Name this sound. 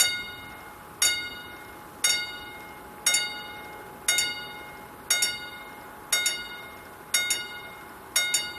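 crossing bell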